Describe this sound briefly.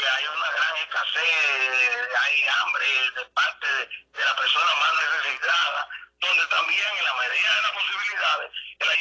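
A man speaking over a telephone line in continuous phrases with short pauses; the voice is thin, with little low end.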